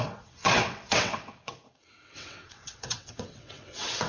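Hammer blows on a hand impact driver, setting Phillips screws tight in a Triumph gearbox's aluminium outer cover. There are three sharp metallic knocks about half a second apart in the first second and a half, then a few lighter taps.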